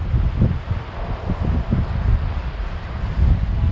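Wind buffeting the microphone: an uneven, gusting low rumble over a steady hiss.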